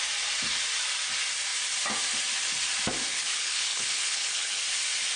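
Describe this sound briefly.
Strips of skirt steak and sliced vegetables sizzling in hot oil in a nonstick wok.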